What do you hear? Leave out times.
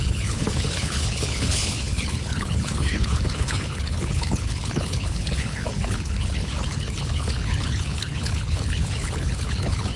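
Steady low outdoor rumble.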